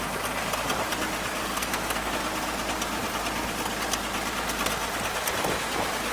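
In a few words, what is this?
tractor engine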